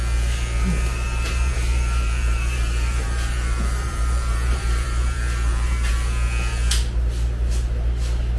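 Electric hair clipper running with a steady low buzz. Its brighter, higher part cuts off abruptly about six and a half seconds in, while the low hum carries on.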